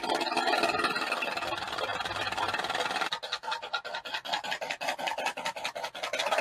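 Haven Knocker home-made engine-sound generator running: a small electric motor shakes a tin can holding eight steel balls, its lid held down by an elastic band, giving a continuous metallic rattle. About three seconds in, as the speed knob is turned, the rattle eases into rapid, evenly spaced knocks, then builds again near the end.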